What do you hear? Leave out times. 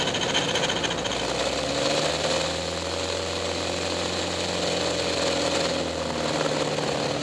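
Pitts S-2A biplane's engine and propeller running loud and steady, heard from the cockpit over a rush of wind.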